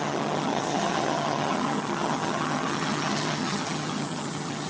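Steady low rumble of outdoor background noise, with a faint higher hiss added from about two and a half seconds in.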